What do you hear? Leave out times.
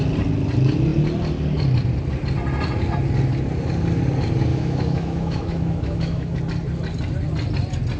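A vehicle engine running steadily with a low rumble, with indistinct voices in the background.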